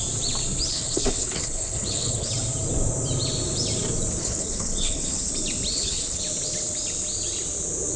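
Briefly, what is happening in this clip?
Birds calling in a long run of short, repeated, falling notes, over a steady high-pitched drone and a low rumble.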